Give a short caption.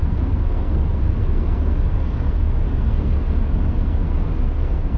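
Steady low rumble of a car's engine and tyres heard from inside the cabin while it drives at speed.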